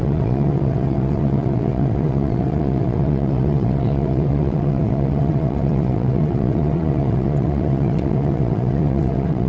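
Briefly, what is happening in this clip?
Steady cabin noise of an Airbus A330-200 airliner in flight: a constant low rush of airflow and engine noise.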